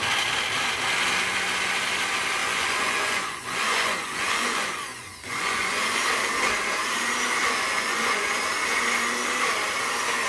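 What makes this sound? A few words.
blender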